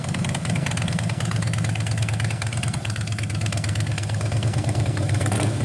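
2008 Harley-Davidson Fat Boy's Twin Cam 96 V-twin idling steadily through wrapped Vance & Hines exhaust pipes, with its regular low firing pulses.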